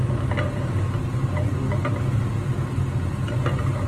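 Chicken of the woods mushroom pieces frying in a pan, with scattered crackles and pops a few times a second over a steady low hum.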